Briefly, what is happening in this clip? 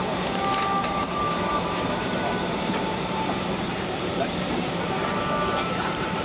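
Steady airliner cabin noise inside a parked Airbus A380: a constant low hum with a rush of air from the cabin ventilation, and passengers' voices in the background.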